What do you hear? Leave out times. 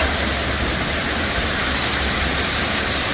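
Brush gantry truck wash running on a tractor-trailer: a steady hiss of water spray over a low machine hum.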